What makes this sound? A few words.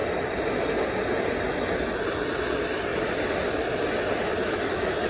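gas torch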